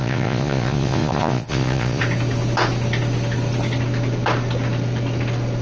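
Room tone with a steady low hum, small scattered ticks and two sharp clicks, about three and four and a half seconds in. The sound cuts out briefly about one and a half seconds in.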